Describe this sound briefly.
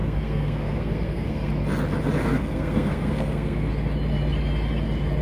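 A boat engine running steadily as a constant low hum, with the wash of water beneath it.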